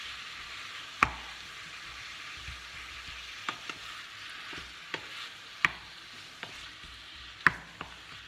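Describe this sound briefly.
Ground meat sizzling in a stainless steel pan while a wooden spoon stirs it, with irregular sharp knocks of the spoon against the pan.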